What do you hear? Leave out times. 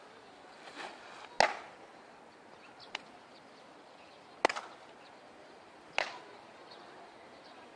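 Baseball smacking into a leather glove.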